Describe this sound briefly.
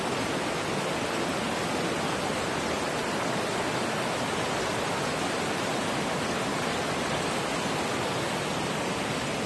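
Water rushing down small waterfalls and cascades over moss-covered rocks: a steady, even rush with no breaks.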